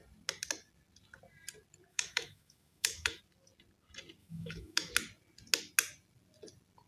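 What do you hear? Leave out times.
Irregular sharp clicks and taps of small hard objects being handled.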